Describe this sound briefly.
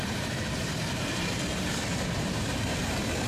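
Freight cars (boxcars, tank cars and covered hoppers) rolling past at close range: a steady rumble of steel wheels on rail with clickety-clack over the rail joints.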